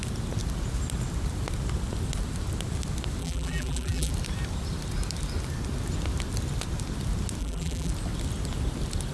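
Campfire crackling: scattered sharp pops and snaps of burning wood over a steady low outdoor rumble. A few faint honking bird calls about four seconds in.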